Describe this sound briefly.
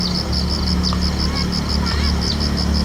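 Insects chirring outdoors, a faint steady high pulsing trill over a low rumble.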